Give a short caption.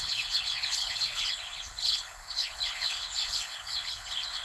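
Birds chirping and twittering continuously, a dense, high chatter with an occasional short rising note.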